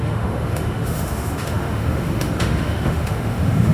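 Steady low rumble of city traffic, with a few faint ticks.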